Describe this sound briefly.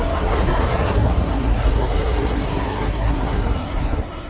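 Wind buffeting the microphone, a gusty low rumble, over the steady hum of city traffic.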